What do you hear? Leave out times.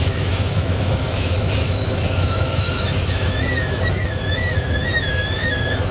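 Iron-ore freight train rolling through a curve with a steady low rumble of wheels and wagons.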